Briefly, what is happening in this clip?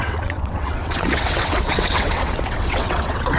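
A hooked striped bass thrashing and splashing at the surface beside a kayak as it is brought to hand.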